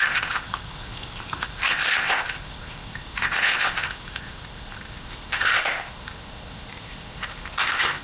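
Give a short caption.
Cardboard matchbox blocks of a homemade Jacob's ladder toy clacking against each other as they flip down the ribbon chain.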